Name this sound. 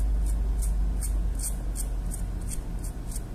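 deer hair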